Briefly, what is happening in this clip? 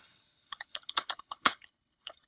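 Typing on a computer keyboard: a run of irregular key clicks.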